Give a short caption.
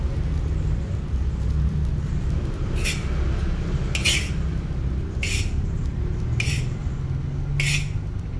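A metal spoon scraping and scooping fried rice against a large steel wok.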